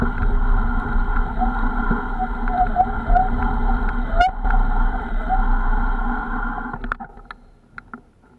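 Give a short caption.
Riding noise of a mountain bike on a rough dirt track, picked up by a camera carried on the ride: a loud, steady rumble with sharp knocks from bumps.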